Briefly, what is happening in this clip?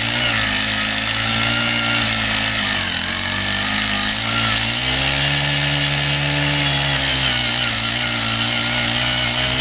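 Gas-powered one-man earth auger's small two-stroke engine running hard as the auger bores into lawn soil.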